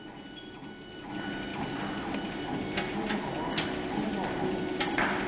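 TZJD 1290S laser engraving machine at work on stone, its laser head driven along the gantry with a steady mechanical whirr that gets louder about a second in. Several sharp clicks come through the middle.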